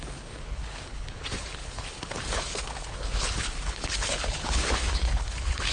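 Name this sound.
reindeer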